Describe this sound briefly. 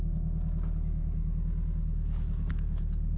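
Turbocharged Acura RSX's four-cylinder engine running steadily at low revs with no revving, a low drone heard from inside the cabin.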